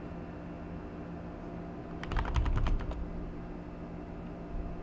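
Computer keyboard typing: a quick run of about eight keystrokes in roughly a second, near the middle, over a faint steady hum.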